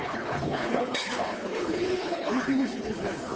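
Overlapping voices of several people talking and calling out in a large hall, with no clear words. A brief high clink sounds about a second in.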